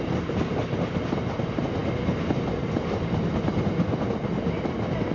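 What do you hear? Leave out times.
Long rake of loaded open box wagons on a freight train rolling steadily past, wheels clattering over the rail joints in a continuous rumble.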